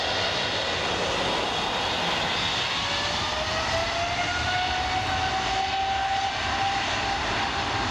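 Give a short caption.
Jet airliner engines.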